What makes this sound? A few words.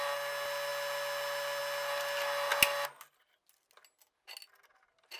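drill press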